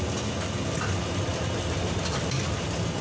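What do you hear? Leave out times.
ZiU-682G trolleybus on the move.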